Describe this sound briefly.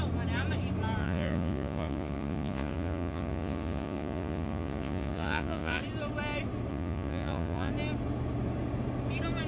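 Steady low hum and rumble of a car's engine and cabin, heard from inside the vehicle, with bits of quiet talk and voices now and then.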